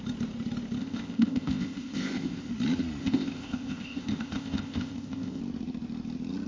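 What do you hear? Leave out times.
Saito FG-33R3 three-cylinder four-stroke gasoline radial engine of a large model biplane running steadily at low throttle.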